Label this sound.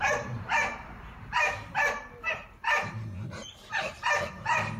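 dog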